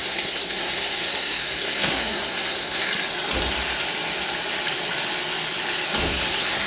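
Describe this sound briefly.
Chopped greens sizzling in a stainless steel pot as they are stirred with a wooden spoon, with a few soft knocks of the spoon against the pot.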